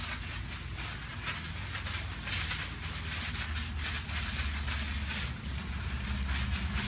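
Garden hose spraying a stream of water, a hissing, splattering noise that swells and fades as the spray moves, over a low steady rumble of wind on the microphone.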